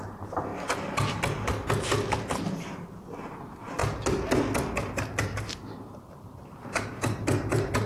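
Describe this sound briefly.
Wood-carving gouge being struck in quick runs of sharp taps as it chips crescent-shaped cuts into a wooden moulding.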